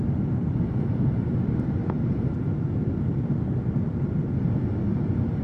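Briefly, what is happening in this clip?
Steady cabin noise of a jet airliner in flight: engine and airflow noise heard inside the cabin, mostly low in pitch and unchanging.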